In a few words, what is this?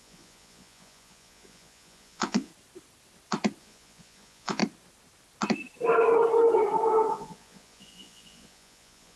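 computer mouse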